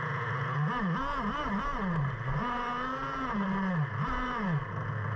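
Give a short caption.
Traxxas Revo 3.3's two-stroke nitro engine idling steadily.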